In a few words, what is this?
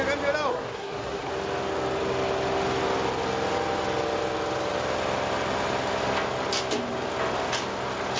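wood chipper engine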